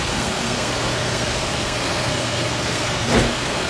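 Steady background hiss with a faint low hum in a pause between speech. One short knock comes a little over three seconds in.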